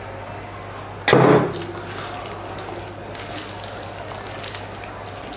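One sharp knock about a second in, then soft stirring of a silicone spatula through thick flour-and-vegetable batter in a glass bowl.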